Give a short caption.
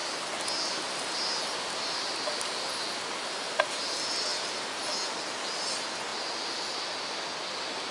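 Cookware and utensils handled on a table: a frying pan, chopsticks and a stainless steel plate giving scattered clinks and knocks.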